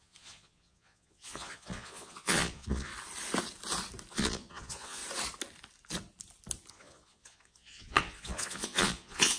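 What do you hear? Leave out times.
Soft glossy slime mixed with clay being squeezed, stretched and folded by hand in a glass dish: sticky squishing with many small irregular crackles and pops.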